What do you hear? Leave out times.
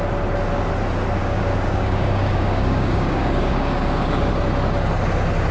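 Truck-mounted Amco Veba knuckle-boom crane working under remote control.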